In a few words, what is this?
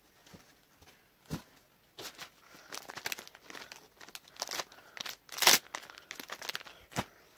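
handling noise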